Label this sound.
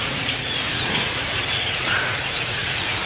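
outdoor ambience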